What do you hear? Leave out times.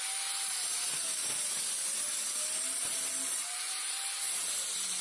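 Handheld angle grinder with a cutting disc cutting channels into a brick wall.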